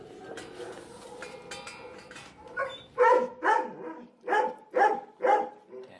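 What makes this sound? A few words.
dog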